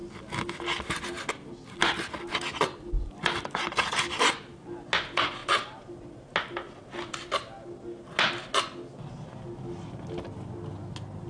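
Kitchen knife slicing Chinese sausage on a cutting board: a run of irregular sharp knocks as the blade strikes the board, clustered through the middle of the stretch, then quieter handling sounds near the end.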